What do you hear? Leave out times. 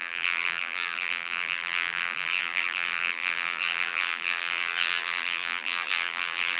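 A large flock of birds calling overhead: a dense, continuous chatter of many overlapping calls.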